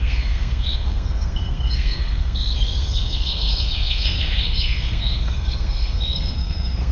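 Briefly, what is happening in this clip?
A flock of small birds chirping and twittering in a dense, continuous chatter that swells and fades, over a steady low rumble.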